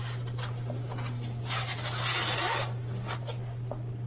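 Rubbing and scraping handling noise as an upside-down MacBook Air is moved about on a desk and a small screwdriver is put to its bottom-case screws, loudest in the middle, with a few faint ticks near the end. A steady low hum runs underneath.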